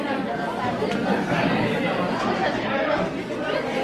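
Low, indistinct chatter of several students' voices in a classroom, with no single voice standing out.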